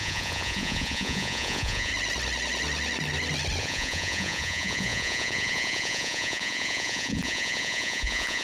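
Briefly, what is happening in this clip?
A motorised plush dog toy running: a steady, warbling buzz over a low rattle that varies as the dog bites and pins it down.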